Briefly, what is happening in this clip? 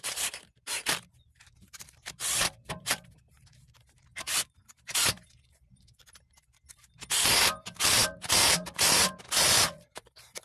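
A series of short scraping strokes from a hand tool worked at the lug bolts of a car wheel.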